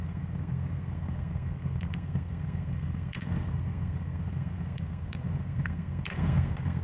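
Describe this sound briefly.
Retort curry pouches crinkling in the hands in short bursts, several times over, above a steady low hum.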